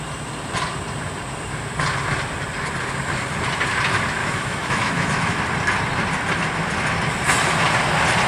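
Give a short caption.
Ballast motor tram 42s running up a grade toward the listener.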